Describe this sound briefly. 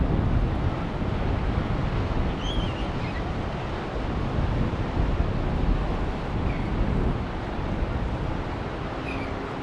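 Ocean waves and surf washing through an inlet, with wind buffeting the microphone.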